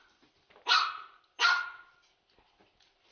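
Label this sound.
dog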